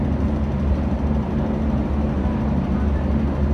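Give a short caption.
Steady low drone of an underground metro station platform: a constant hum of ventilation and machinery, with no train arriving or leaving.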